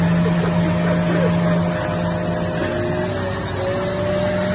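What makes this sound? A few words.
vacuum cleaner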